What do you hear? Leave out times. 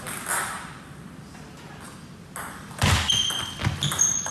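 Table tennis ball being served and played.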